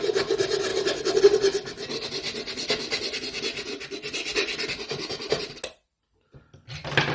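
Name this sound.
file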